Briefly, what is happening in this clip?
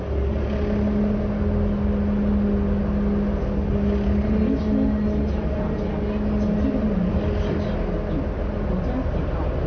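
Diesel engine of a DR2300-class railcar heard from on board, a steady low drone as the car runs along the museum track.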